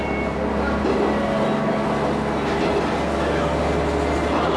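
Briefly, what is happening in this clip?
Diesel railcar running at speed, heard from beside the driving cab.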